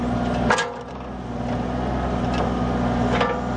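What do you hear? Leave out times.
Kubota U35 compact excavator's three-cylinder diesel engine running steadily while the hydraulic boom and arm are worked, with occasional knocks.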